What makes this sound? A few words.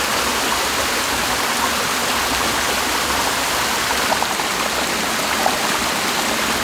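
stream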